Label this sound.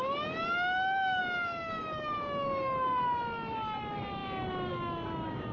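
siren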